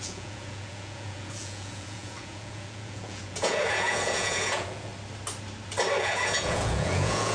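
Honda EX5500 generator engine being cranked twice, catching on the second try and running up to speed, then running steadily. Before it, a workshop extractor hisses steadily.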